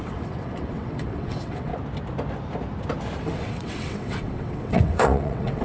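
Small clicks and scrapes of hands handling car electrical parts, then one sharp metallic click a little over four and a half seconds in.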